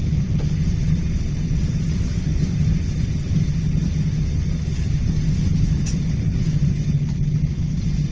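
Steady low rumble of a Hyundai Rotem Intercity+ electric train running at speed, heard from inside the passenger car, with a few faint clicks.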